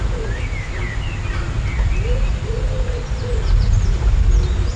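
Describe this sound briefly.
Repeated short cooing calls and scattered chirps.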